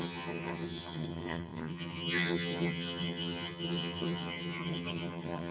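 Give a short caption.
Drill press motor running steadily with a wire cup brush in the chuck, scrubbing a sheet-steel pencil sharpener housing down to bare metal. The scratchy hiss of the bristles on the steel comes and goes several times as the part is pressed on, turned and eased off.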